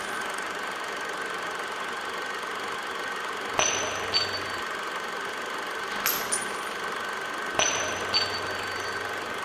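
Spent brass pistol cartridge casing dropping onto a hard floor: four sharp metallic clinks with a high ring, each followed by a lighter bounce a fraction of a second later. A steady high-pitched tone and hiss run underneath.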